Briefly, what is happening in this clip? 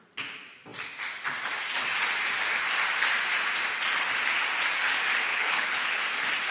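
Audience applauding.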